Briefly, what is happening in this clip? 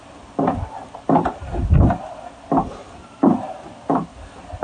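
Feet landing on wooden decking during jump lunges.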